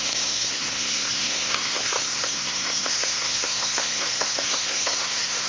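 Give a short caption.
Pre-seasoned beef slices sizzling in sesame oil in a non-stick frying pan.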